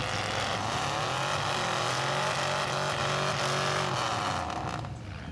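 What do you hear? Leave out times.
Engines of lifted, big-tyred mud trucks revving hard under load, rising and falling in pitch, as one tows a pickup stuck deep in mud.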